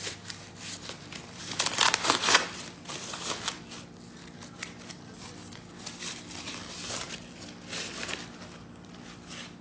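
Dry, papery popcorn husks rustling and crackling as they are peeled back from the ears by hand, in irregular bursts that are loudest about one and a half seconds in and thin out near the end.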